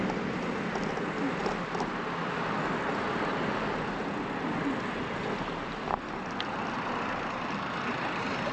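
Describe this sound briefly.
Steady rush of wind on the microphone and road noise while riding along a street.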